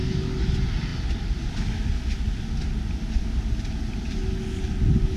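Jet airliner coming in to land at a distance: a steady engine rumble with a faint held hum.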